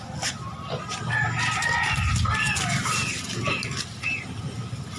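A rooster crowing, a long wavering call starting about a second in, with a low rumble about two seconds in and faint scattered clicks.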